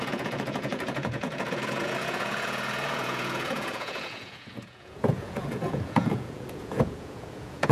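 Corded electric jigsaw cutting an access-port hole in a sailboat deck, running steadily, then winding down and stopping about three and a half to four and a half seconds in. After it stops come scattered knocks and clicks of handling, with a louder burst of noise near the end.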